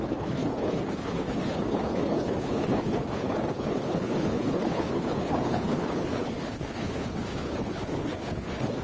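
Strong storm wind buffeting the microphone over rough, storm-driven waves washing and breaking against the shoreline: a steady rushing noise.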